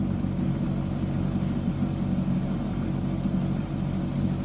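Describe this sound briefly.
Miele Novotronic W715 front-loading washing machine running an extra rinse on a double duvet.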